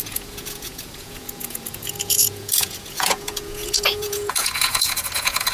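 Several light metallic clicks and clinks, spaced irregularly through the second half, from hand tools and small metal parts being handled during motorcycle engine teardown work.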